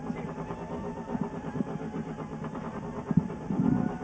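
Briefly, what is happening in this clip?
Rally car engine idling steadily, heard from inside the cabin.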